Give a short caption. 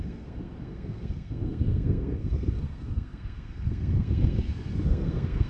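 Wind buffeting the camera microphone: an uneven low rumble that swells and fades in gusts.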